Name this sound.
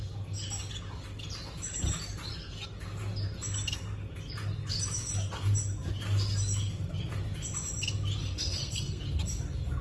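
baby birds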